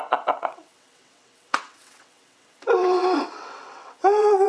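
A man laughing in rapid even pulses that stop just under a second in. After a pause there is a single sharp click, then two drawn-out vocal sounds, each held on one pitch.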